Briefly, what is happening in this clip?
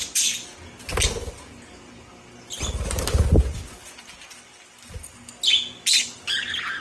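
Budgerigars' wings flapping in short flurries with low bumps as they fly and land.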